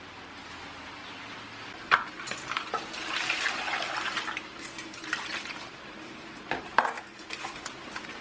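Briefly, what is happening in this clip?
Water splashing and sloshing in a metal bowl as green onions are washed by hand, with knocks and clinks against the bowl.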